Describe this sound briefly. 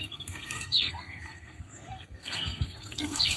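Birds chirping: scattered short high calls.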